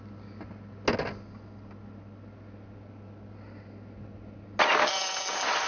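A low steady hum with a single knock about half a second in; then, about four and a half seconds in, a cordless jigsaw starts suddenly and cuts loudly into a fibreglass panel.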